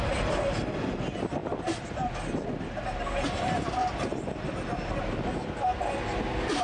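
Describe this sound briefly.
A car's engine running low and steady as the Camaro creeps past at walking pace, with people talking in the background.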